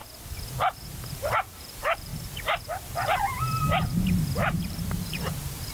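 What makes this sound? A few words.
coyote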